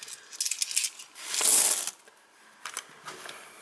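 Small metal coins clicking and clinking against each other as a handful of 20p pieces is picked through and sorted by hand, in quick light clicks, with a short louder rush of noise about one and a half seconds in, and a few more scattered clicks near the end.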